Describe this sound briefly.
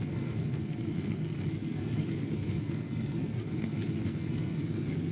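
Cabin noise inside a Boeing 777 climbing after takeoff: a loud, deep, even drone of the jet engines and rushing air, unchanging throughout.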